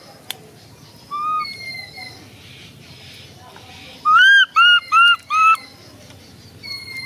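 Baby macaque giving high, squeaky calls. Four short calls that rise and fall come in quick succession about halfway through, with fainter calls before and near the end.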